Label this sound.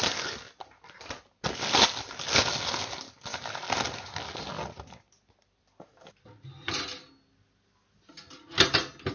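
plastic bag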